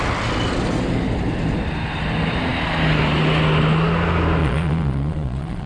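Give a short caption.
Motorcycle riding on a rough dirt road: steady wind rush on the microphone over the engine and tyres.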